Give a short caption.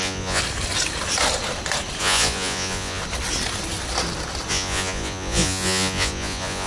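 Stiff, fresh Arenga pinnata palm-leaf strips rustling and scraping in irregular bursts as they are woven by hand into a mat.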